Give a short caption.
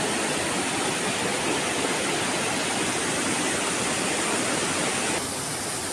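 Floodwater from the overflowing Tansa lake rushing down the dam spillway: a loud, steady roar of fast white water.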